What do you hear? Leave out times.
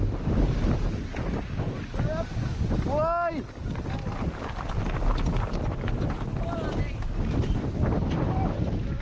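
Wind rushing over an action camera's microphone as a mountain bike descends a grassy hillside among a large pack of riders. Several times, riders let out short high-pitched yells over the steady rush.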